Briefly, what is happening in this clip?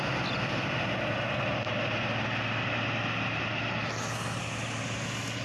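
New Holland combine harvester running at work as it cuts and threshes rice: a dense, steady engine and machinery noise with a constant low engine tone.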